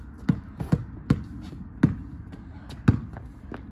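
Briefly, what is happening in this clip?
Basketball dribbled on asphalt.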